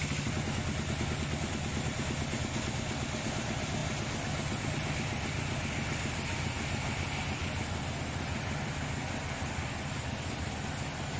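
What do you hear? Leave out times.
Sawmill engine running steadily at an even speed between cuts.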